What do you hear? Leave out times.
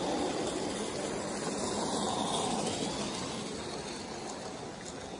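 Small-scale live steam model locomotive and its train running past on outdoor track.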